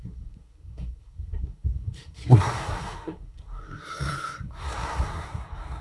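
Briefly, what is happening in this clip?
A person breathing heavily close to the microphone.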